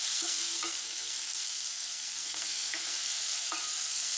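Diced onions and sliced garlic sizzling in oil in a pan as they are sweated. A wooden spoon stirs and scrapes across the pan bottom, giving about five short squeaky scrapes.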